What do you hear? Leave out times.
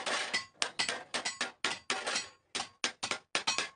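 Hand hammer striking a thin round iron disc on an anvil, beating the freshly cut blank flat.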